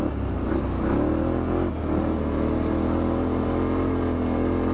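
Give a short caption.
ATV engine running steadily while riding.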